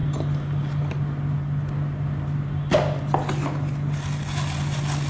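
Vegetables cooking in water in a pan on a gas stove, with a couple of knocks about two and a half seconds in and then a busier fizzing, bubbling crackle, over a steady low hum.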